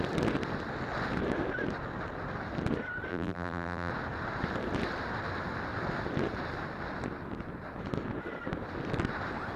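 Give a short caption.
Brushless electric motor of a Multiplex EasyStar RC plane whining at a steady pitch, with airflow buffeting the onboard camera's microphone.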